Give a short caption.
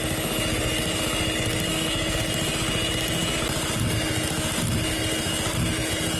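Electric hand mixer running steadily, its beaters whisking a thick creamy mixture in a glass bowl, with a steady motor whine.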